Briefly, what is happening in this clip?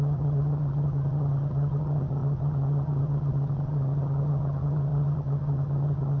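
Toyota FJ Cruiser's V6 engine droning steadily at a cruise of about 45 mph, with tyre and road noise, heard from inside the cabin.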